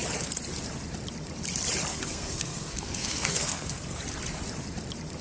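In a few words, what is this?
river water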